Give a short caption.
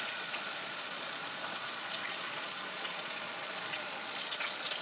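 Par-boiled, towel-dried potato slices sizzling and crackling as they fry in hot oil in a pan.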